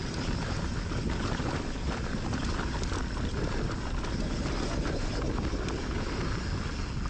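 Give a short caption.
Mountain bike rolling fast down a dry dirt and rock trail: a steady rush of tyre noise and wind over a chest-mounted action camera, with the rattle of the bike over rough ground.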